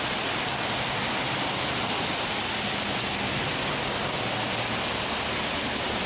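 Heavy rain and rainwater running off a roof, pouring down and spilling out of a joint in a corrugated metal downspout: a steady, loud rushing hiss. The owner takes the water escaping at the joint as a sign that the pipe is clogged further up.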